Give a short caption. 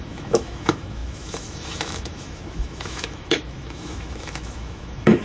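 A few sharp clicks and taps of small objects being handled.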